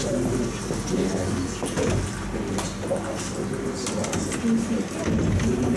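Indistinct murmur of voices in a classroom, with a single sharp knock a little after five seconds in.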